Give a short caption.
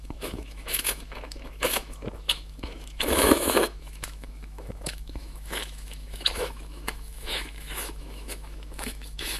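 Close-miked eating: slurping spicy instant noodles and biting and chewing a crispy fried dumpling, with many short wet clicks and crunches.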